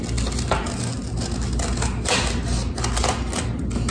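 Scissors cutting construction paper: a slow, irregular series of short snips as the blades close through the paper, the sharpest about halfway through.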